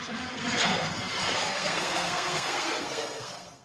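Jet aircraft noise, a steady rushing roar that swells about a second in and fades away near the end.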